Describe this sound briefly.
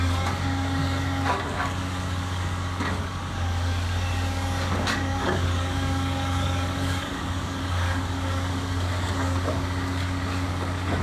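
Doosan DX225LC excavator's diesel engine running steadily while its demolition grab pulls at the brickwork. A few sharp knocks and cracks of masonry and rubble break over it.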